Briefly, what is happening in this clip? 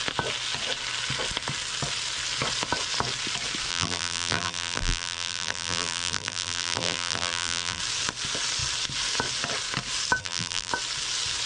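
Chicken with onion and Thai basil stir-frying in a hot pan: a steady sizzle, with the spatula scraping and clicking against the pan over and over.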